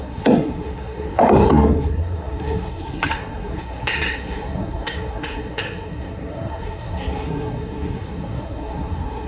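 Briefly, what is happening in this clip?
Billiard balls knocking on the table while the balls are set up for the next shot.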